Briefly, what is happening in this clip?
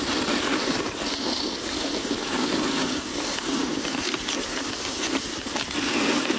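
Steady rushing noise of wind and jacket fabric rubbing over a body-worn camera's microphone.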